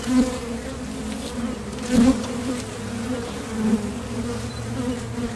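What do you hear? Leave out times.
Honeybees buzzing.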